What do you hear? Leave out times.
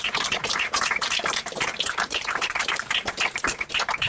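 Small audience applauding: a dense, irregular run of hand claps.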